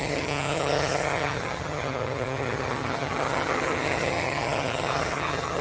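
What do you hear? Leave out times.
Super late model dirt-track race cars' V8 engines at racing speed, rising and falling in pitch through the corners and straights.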